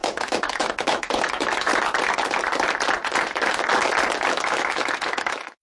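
Applause: separate claps thicken into steady dense clapping, which cuts off suddenly near the end.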